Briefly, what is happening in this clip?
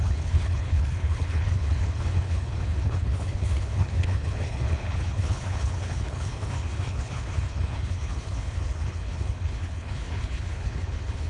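Two Norfolk Southern diesel-electric locomotives, an EMD SD70ACe leading a GE AC44C6M, pass with a heavy low rumble and a drawn-out whine that slowly drops in pitch.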